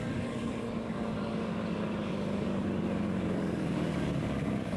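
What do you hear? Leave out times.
Harley-Davidson Sportster 1200's V-twin engine running as the motorcycle rides up the road toward the listener, growing louder as it nears.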